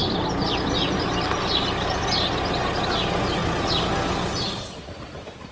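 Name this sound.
bird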